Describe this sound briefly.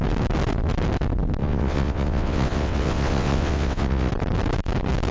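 Loud, unbroken roar of wind buffeting the microphone, mixed with the running vehicle's road noise, so loud that the recording is clipped throughout.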